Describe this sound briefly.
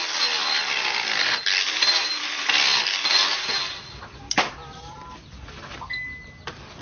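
Electric angle grinder with an abrasive disc grinding the blade of a leaf-spring steel axe head, its motor whine sagging and recovering as the disc is pressed into the metal.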